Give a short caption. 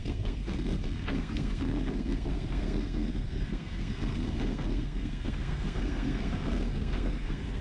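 Mountain bike being ridden along a dirt trail: steady wind noise on the microphone over a rumble of tyres on the ground, with frequent small clicks and rattles from the bike over rough terrain.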